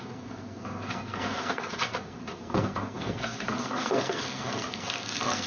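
A cardboard speaker box being opened and its packed contents handled: rustling and scraping, with sharp knocks about three and four seconds in.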